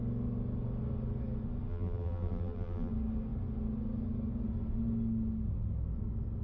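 Lamborghini Huracán's V10 engine heard from inside the cabin, running at steady, moderate revs with no revving. Its drone shifts slightly about five and a half seconds in.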